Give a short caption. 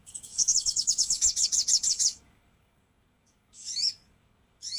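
Thick-billed spiderhunter calls.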